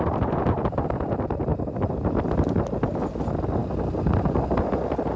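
Wind buffeting the microphone over a moving motorbike's engine and tyre noise, with frequent short knocks and rattles from riding over a rough, cracked road.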